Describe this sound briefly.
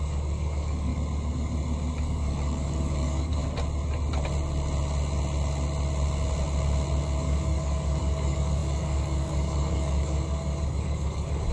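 Diesel engine of a Caterpillar compact tracked excavator running steadily at a constant speed, with the machine standing still.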